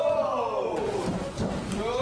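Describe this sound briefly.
Drawn-out voices calling out.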